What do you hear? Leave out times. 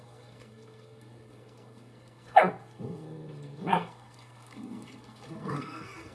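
German Shepherd puppy barking at a cat: four sharp barks.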